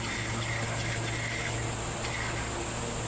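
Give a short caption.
Steady low electric hum of a boat's trolling motor running at slow speed. Insects chirp in short high-pitched spells over it.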